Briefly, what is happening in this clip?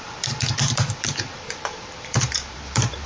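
Typing on a computer keyboard.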